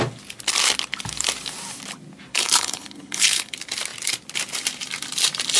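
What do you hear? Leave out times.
Foil trading-card packs and their box wrapping crinkling and tearing as they are handled, in irregular short rustles with small knocks as packs are set down.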